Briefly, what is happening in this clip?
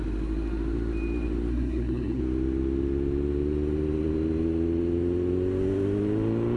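Kawasaki Z900's inline-four engine while riding.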